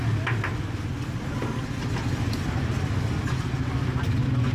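Steady low rumble of a busy street cooking stall, with two quick metallic clinks about half a second in, as a slotted spoon knocks against a frying wok.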